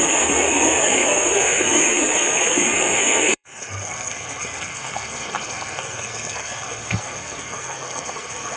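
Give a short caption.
Floodwater rushing across a village road in a loud, steady rush.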